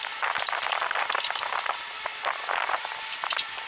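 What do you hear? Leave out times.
Irregular rustling, scraping and light knocking of foam padding being worked into an aluminium-framed mixer case.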